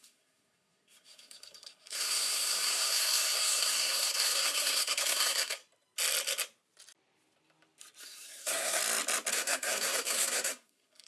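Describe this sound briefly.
Cordless drill driving screws into pine boards in several runs.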